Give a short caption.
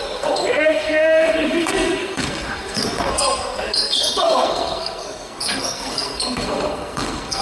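Live game sound of basketball in a large sports hall: a basketball bouncing on the hardwood court and players' feet, mixed with players' voices calling out, all echoing in the hall.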